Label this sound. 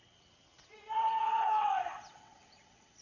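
dog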